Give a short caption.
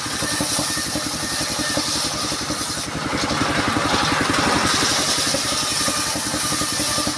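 Diesel engine running steadily, driving a large circular saw blade that rips waru (sea hibiscus) planks into battens. The high-pitched noise of the blade cutting through the wood comes and goes with each pass, with short lulls between cuts.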